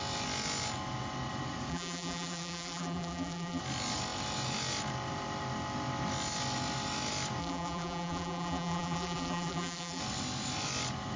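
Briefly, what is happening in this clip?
Electric motor spinning a sanding drum steadily.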